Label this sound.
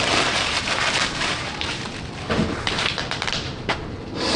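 handling noise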